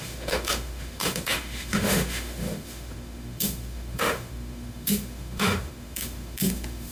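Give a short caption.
Small neodymium magnetic balls clicking and snapping together as they are pressed into sheets and blocks and set onto a model, in irregular sharp clicks with a few louder snaps.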